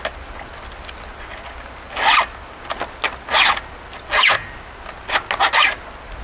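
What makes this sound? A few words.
chainsaw file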